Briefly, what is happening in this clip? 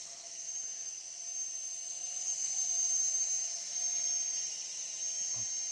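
DWI X35 toy quadcopter in flight: the high-pitched whine of its motors and propellers, wavering slightly in pitch as it manoeuvres.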